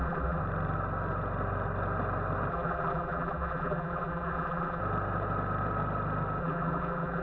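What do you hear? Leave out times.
Royal Enfield motorcycle engine running steadily on the move, heard onboard with road and wind noise.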